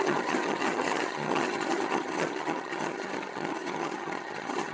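Blendtec blender running, its motor spinning the blade through a smoothie in the jar with a steady whir.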